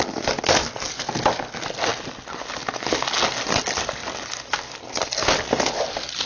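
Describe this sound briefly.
Plastic wrapping on a trading-card box being torn and crinkled as the box is opened, with sharp clicks and taps of cardboard being handled.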